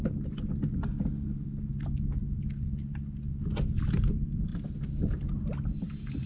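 A boat's engine running steadily at idle, a constant low hum, with scattered short clicks and knocks over it.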